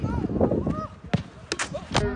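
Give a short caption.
Footballs being kicked during a training match, heard as several sharp thuds of boot on ball, with voices calling out across the pitch and wind rumbling on a phone microphone.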